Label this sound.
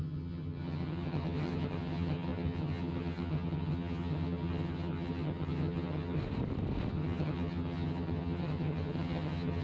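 wind noise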